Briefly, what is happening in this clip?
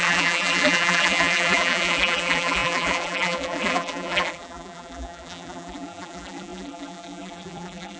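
Live steam hissing steadily from a 5-inch gauge BR Standard Class 4 model steam locomotive in steam, with faint steady whistling tones in the hiss.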